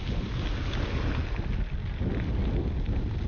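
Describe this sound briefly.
Wind buffeting a handlebar action camera's microphone on a moving gravel bike, a loud, steady rumble, with the crackle of tyres rolling over loose gravel.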